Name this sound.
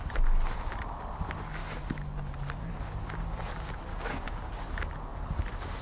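footsteps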